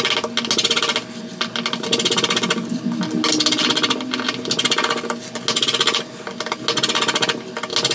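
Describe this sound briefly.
Irregular light clicks and taps of hands, a plastic card and a pry tool against a Samsung Galaxy S7 edge as its glass back cover is separated and its internal plastic antenna panel is worked loose.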